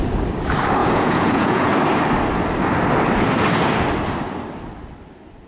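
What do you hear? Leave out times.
Waves washing in: a steady rushing noise that swells in two slow surges.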